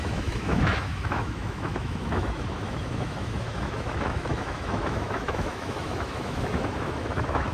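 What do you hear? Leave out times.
Wind buffeting the microphone of a camera riding on a moving two-wheeler, a steady rumbling noise over road traffic.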